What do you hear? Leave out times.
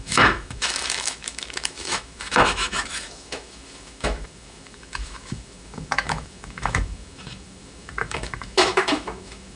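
Chinese cleaver slicing zucchini and onion on a camphor-wood cutting board.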